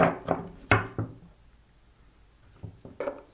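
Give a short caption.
Steel carriage bolts knocking and scraping against a wooden board as they are pushed through its drilled holes and set upright on a table.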